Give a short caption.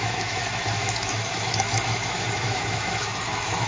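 Newly installed toilet fill valve refilling the tank: a steady rush and hiss of water pouring in.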